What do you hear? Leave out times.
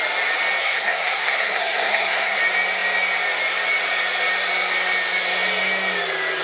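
RC jet's Dr. Mad Thrust 68mm 10-blade electric ducted fan running while it taxis, giving a steady high whine over a rush of air.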